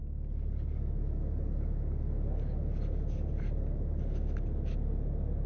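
Steady low engine rumble heard inside a vehicle's cabin, with a few faint light clicks or rattles through the middle.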